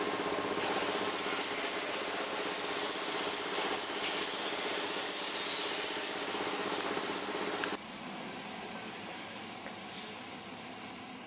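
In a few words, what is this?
bus engine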